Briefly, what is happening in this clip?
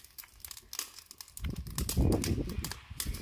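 Dry twigs and leaves crackling and snapping as they are fed into a wood-fired clay stove, with many sharp irregular clicks throughout.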